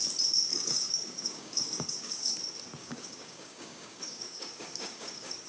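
A dog whining in a high, thin tone that breaks off and starts again in short stretches, loudest at the start and fading later.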